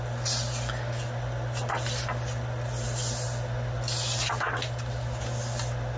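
Paper pages of a notebook being turned by hand: a few soft rustles and a sharper flick of a page about four and a half seconds in, over a steady low hum.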